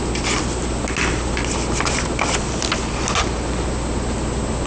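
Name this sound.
handling noise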